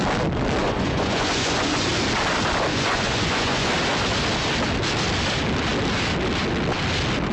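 Loud, steady wind blowing across the microphone, a dense rumble and hiss that fills the recording.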